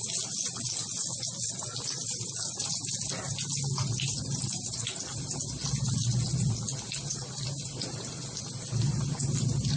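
A marinated, gram-flour-coated chicken piece deep-frying in hot oil in a kadhai: a steady crackling sizzle of many small pops, with a low hum underneath. This is the first, half-fry stage of a double fry.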